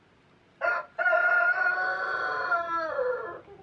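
A rooster crowing once, starting about a second in: a short first note, then a long held call that drops in pitch as it ends.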